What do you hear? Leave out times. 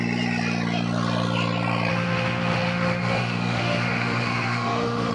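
New Holland 3630 tractor's diesel engine running steadily, with a constant, unchanging note.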